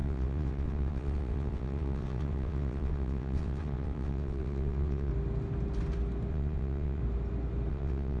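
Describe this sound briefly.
Volvo B13RT tri-axle coach under way, heard from inside: a steady low engine and road rumble with a hoover-like whine that holds one pitch.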